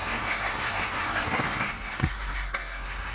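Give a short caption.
A 6.5 L turbo diesel V8 starting for the first time after a cylinder head replacement.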